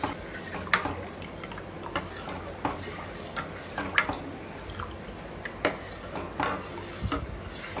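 Metal spoon stirring milk in a steel pot, with irregular light clinks and scrapes against the pot, roughly one a second, as the milk is kept moving while it heats.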